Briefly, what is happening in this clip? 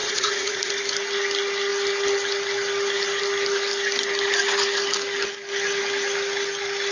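Vertical slow juicer running steadily while it presses kale and other produce. Its motor holds one steady hum, with a few sharp clicks from the produce being crushed.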